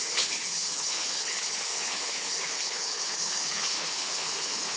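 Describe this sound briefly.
Steady high-pitched hiss of forest insects in the tree canopy.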